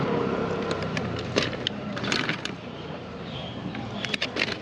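Clear plastic clamshell food containers clicking and crinkling as they are handled and shifted inside a plastic basket, in a scatter of sharp clicks that grows busier near the end. A low hum fades out in the first half second.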